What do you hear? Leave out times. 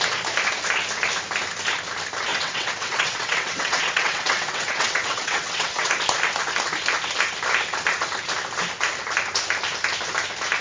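Audience applauding.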